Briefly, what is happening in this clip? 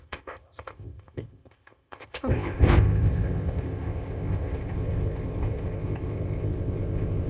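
Clicks and knocks of handling in the truck cab.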